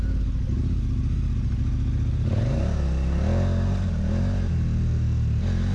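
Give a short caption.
Adventure motorcycle engine ridden off-road on a loose gravel track, heard from the rider's position, revving up and easing off again and again as it accelerates and slows.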